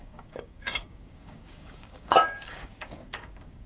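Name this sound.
ratchet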